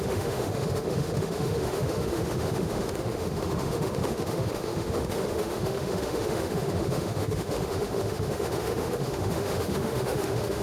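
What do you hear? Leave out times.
Caterham Seven's 1.6-litre Ford Sigma four-cylinder engine running under load at track speed, heard from inside the open cockpit with wind rushing over the microphone.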